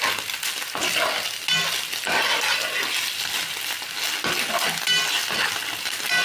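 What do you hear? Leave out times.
Chopped onions with tomato paste sizzling in a nonstick frying pan, a steady frying hiss.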